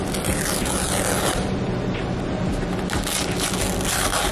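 Paper pull-tab seal strip being ripped off an iPhone 15 box: two tearing rips of about a second and a half each, one right away and another about two and a half seconds in.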